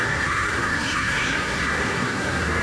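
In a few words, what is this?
crow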